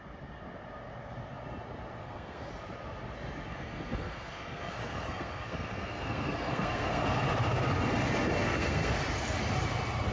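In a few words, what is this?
freight train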